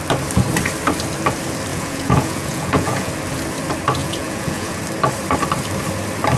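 Sliced onions, green capsicum and dried red chillies sizzling in hot oil in a nonstick frying pan while being stirred with a wooden spatula, which knocks and scrapes against the pan at irregular moments, the loudest knocks about one and a half and two and a half seconds in.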